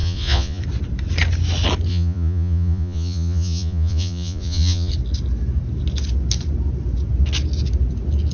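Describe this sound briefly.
Fingers handling and tying nylon monofilament fishing line around a small metal swivel: faint scattered clicks, rubs and scrapes of line against skin and metal, over a low steady hum.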